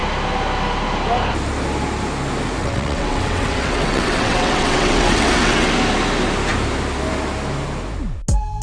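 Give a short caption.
Truck assembly plant machinery: a steady mechanical din.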